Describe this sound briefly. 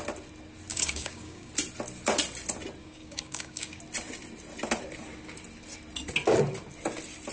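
Cauliflower florets dropped by hand into a steel bowl of water: irregular knocks and plops against the metal.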